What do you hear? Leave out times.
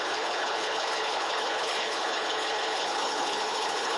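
Recorded IFA W50 truck diesel engine sound played by an RC model's Beier sound module through small loudspeakers.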